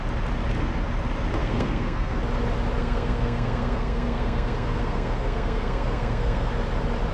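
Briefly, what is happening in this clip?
Dump truck's diesel engine running steadily, with a few sharp clicks and knocks over it.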